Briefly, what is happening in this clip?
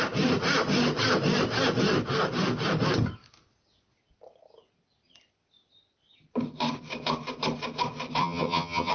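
A tool working wood with rasping strokes.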